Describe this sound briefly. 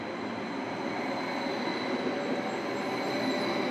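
SBB double-deck electric passenger train moving along the platform: a steady rumble of wheels on rail that builds in loudness.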